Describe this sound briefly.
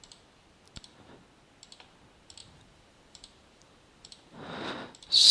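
Computer mouse buttons clicking: about a dozen single sharp clicks at irregular intervals.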